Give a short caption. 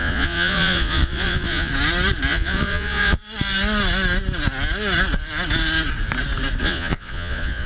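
Dirt bike engine revving, its pitch rising and falling again and again as the bike accelerates along the track.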